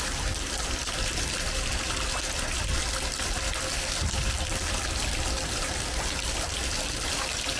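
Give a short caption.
Heavy rain pouring down and splashing into standing water on the ground: a steady hiss with scattered drop ticks.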